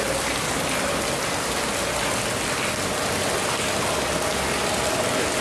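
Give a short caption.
Steady rushing noise, even and unbroken, with faint voices in the background.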